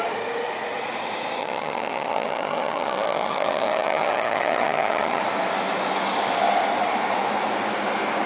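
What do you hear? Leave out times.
JR Kyushu 305 series electric train moving off from a stand and accelerating, heard from inside a motor car in a subway tunnel.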